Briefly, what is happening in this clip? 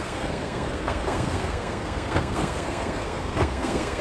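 Archimedes screw hydro turbine turning, its discharging water rushing and churning into the river as a steady roar with small, irregular splashing surges.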